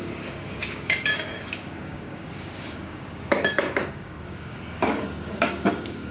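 Metal engine parts and tools clinking and knocking against a tractor engine block and crankshaft as they are handled during assembly: a couple of ringing clinks about half a second in, a quick cluster of clinks around the middle, and three sharper knocks near the end, over a steady background hum.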